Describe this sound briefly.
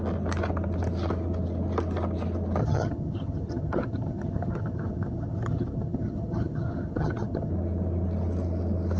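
Cardboard knife packaging being pulled and torn open by hand, with scattered crinkles, scrapes and sharp clicks over a steady low hum.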